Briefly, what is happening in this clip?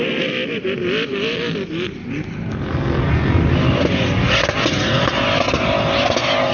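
Four-wheel-drive SUV engine revving hard under load while climbing a sand dune.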